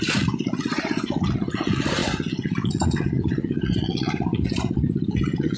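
Boat engine running steadily, a fast even low pulsing, with water splashing over it.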